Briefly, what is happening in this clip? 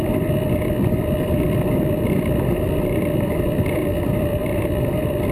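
Wind and road noise from a bicycle riding on asphalt, picked up by a bike-mounted camera: a loud, continuous rush with a steady hum running through it that wavers slightly in pitch.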